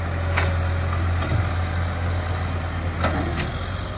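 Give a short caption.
Farm tractor's diesel engine running as it reverses and tips a trailer load of silage.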